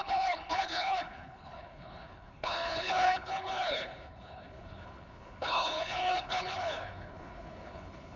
Zhongzheng District, Taipei - labor protests
labor protests, Sony PCM D50 + Soundman OKM II
中正區 (Zhongzheng), 台北市 (Taipei City), 中華民國, 1 May 2012, 15:24